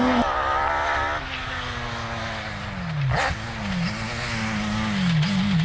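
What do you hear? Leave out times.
Mitsubishi Pajero rally car's engine revving hard and falling back again and again as it is driven through gear changes and slides on a dirt stage.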